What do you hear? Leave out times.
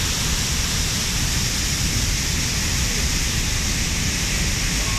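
Ennistymon Cascades, a broad, low waterfall in spate, with heavy brown floodwater pouring over it in a loud, steady rush of water.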